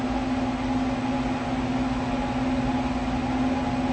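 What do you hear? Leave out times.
Steady low mechanical hum with one constant low tone, unchanging throughout.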